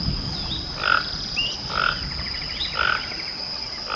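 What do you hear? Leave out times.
Toucan calls from the Ramphastos group in a rainforest recording.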